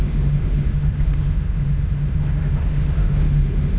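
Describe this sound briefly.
Loud, steady rumble of a moving passenger train, heard inside the carriage.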